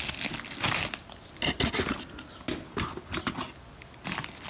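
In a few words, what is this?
bubble wrap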